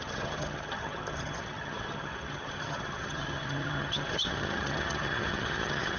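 Caged finches giving a few short, high chirps about halfway through, one much louder than the rest, over a steady background hiss.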